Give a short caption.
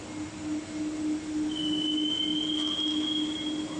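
500 litre high-speed twin-paddle powder mixer running empty: a steady motor hum.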